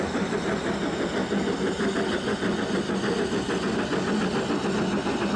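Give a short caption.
Narrow-gauge steam locomotives working a train away: the exhaust beats start slowly and quicken until they run together into a fast, steady chuffing with steam hiss, growing louder as the train comes on.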